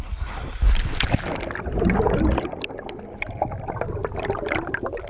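A scuba diver's backward-roll entry from the side of an inflatable boat: a splash about half a second in, then the churning rush and crackle of air bubbles heard underwater.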